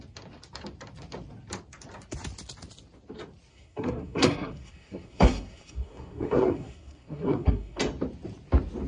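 A heavy portable generator being dragged and rolled across a pickup truck bed: a run of small clicks and knocks, then several heavier thumps and bumps, the loudest about five seconds in.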